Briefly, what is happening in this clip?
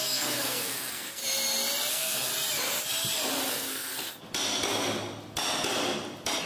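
Woodcarving sounds.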